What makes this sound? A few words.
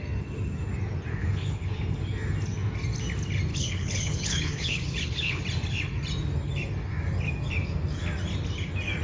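bird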